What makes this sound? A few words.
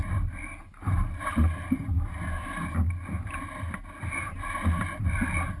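boat hull water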